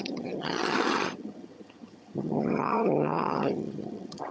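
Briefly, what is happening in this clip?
A cat growling.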